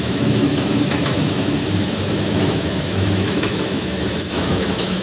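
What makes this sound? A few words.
drum cutting machine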